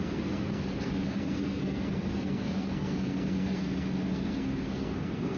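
Berlin U-Bahn F-series train standing at an underground platform with its doors closed, its equipment giving a steady low hum over a rumble.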